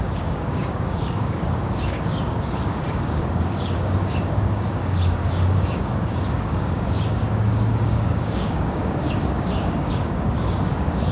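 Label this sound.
bird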